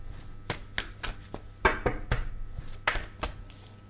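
A deck of tarot cards handled and shuffled by hand: irregular soft slaps and clicks of cards knocking together, about three a second.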